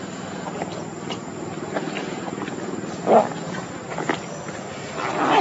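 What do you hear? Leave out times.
Two short monkey calls over faint ticking and rustling.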